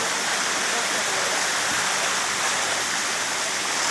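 Steady, dense splashing of water as a crowd of Nile tilapia thrash at the surface inside a drawn-in seine net.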